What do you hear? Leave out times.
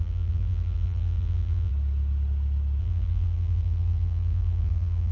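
Honda H23A 2.3-litre DOHC VTEC four-cylinder, fitted with a 70 mm throttle body, idling steadily. It is heard in turn from inside the cabin, as a strong low drone at the tailpipe, and over the open engine bay, where it is brighter and noisier, with abrupt changes between these sounds.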